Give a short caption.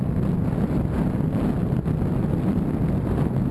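Steady engine, tyre and wind noise of a car cruising at a constant speed, heard from inside the car.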